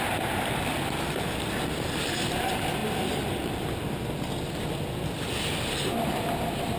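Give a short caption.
Ice hockey play around the net: skates scraping the ice and sticks clacking.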